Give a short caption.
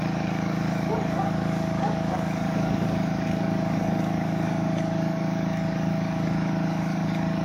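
Engine of a ride-on weed-cleaning machine for paving-stone joints running at a steady, even speed while its rotating tine head works weeds out from between the pavers.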